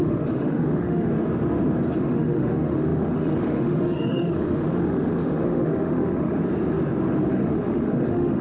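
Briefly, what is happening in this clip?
Steady, loud hum of running workshop machinery: a laser mould welding machine and its water chiller, with a few faint clicks.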